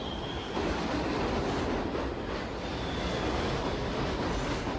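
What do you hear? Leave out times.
NYC subway train of R62 cars running past a station platform: a steady rumble and clatter of steel wheels on the rails.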